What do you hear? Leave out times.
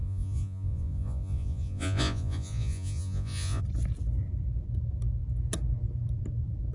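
Scattered small clicks and taps of a precision screwdriver and tweezers on the metal back of an iPhone XS display assembly, over a steady low hum.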